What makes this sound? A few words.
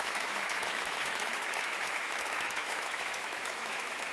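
applause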